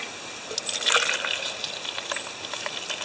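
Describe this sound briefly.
Hot coffee poured from a stainless-steel camp percolator into a stainless travel mug: a soft trickle.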